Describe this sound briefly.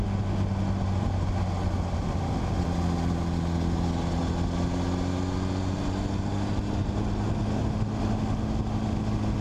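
Motorcycle engine running at road speed under heavy wind noise, its pitch rising and falling with the throttle.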